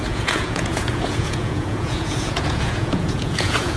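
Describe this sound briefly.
Thick pages of a wallpaper sample book being turned: paper rustling and flapping.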